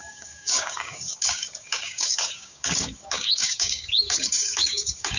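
A long-handled spade chopping and scraping through grass clumps and soil, in irregular sharp strokes about two a second.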